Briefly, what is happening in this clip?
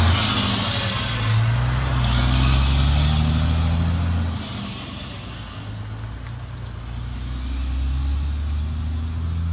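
Diesel engine of a car-carrier semi truck running steadily.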